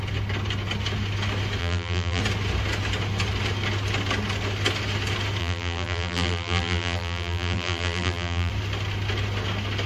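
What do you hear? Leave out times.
Steady rain falling, with many small drop taps pattering close by, over a low steady hum.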